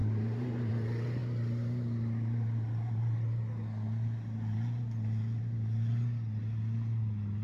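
Toyota 4x4's engine held at steady high revs under load as the truck drives up a deeply rutted, muddy track. The engine note wavers only slightly.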